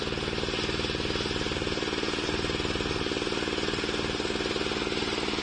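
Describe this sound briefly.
Homemade engine-driven circular saw running steadily, its large blade ripping waru timber, with a constant engine drone under the whine of the cut.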